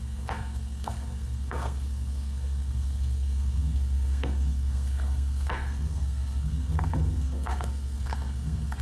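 Chef's knife chopping peppers on a wooden cutting board: sharp, irregular knocks of the blade on the board, with a gap of a couple of seconds about one and a half seconds in, then quicker strokes toward the end. A steady low hum runs underneath.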